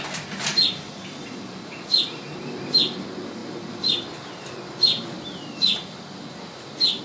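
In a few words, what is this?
bird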